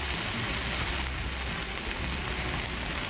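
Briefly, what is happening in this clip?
Mustard seeds crackling in hot coconut oil.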